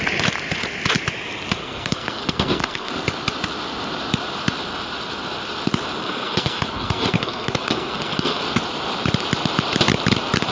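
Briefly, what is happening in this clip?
Chrysanthemum fountain firework burning: a steady hiss of sparks with many sharp crackles and pops.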